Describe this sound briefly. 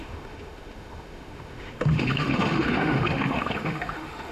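A scuba diver breathing underwater through a regulator, a few slow breaths.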